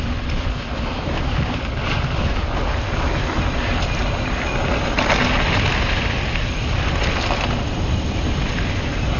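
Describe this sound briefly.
Wind buffeting the microphone of a camera riding along on a mountain bike: a steady, loud low rumble.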